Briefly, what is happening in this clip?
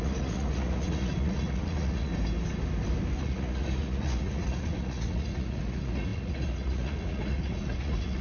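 Freight train cars rolling past at a grade crossing: a steady rumble and rattle of wheels on the rails.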